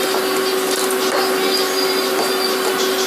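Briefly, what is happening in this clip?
Small plastic clicks as the catches of a Mercedes A-Class W169 instrument cluster's LCD mount are worked to free the screen.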